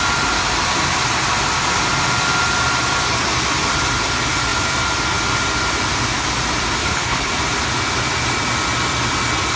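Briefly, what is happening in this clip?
Three-head wide belt sander running.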